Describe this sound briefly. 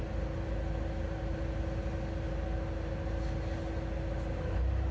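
The engine of a Kaystar Landtiger35 articulated four-wheel-drive rough-terrain forklift running as the machine is driven, a heavy low rumble that swells at times.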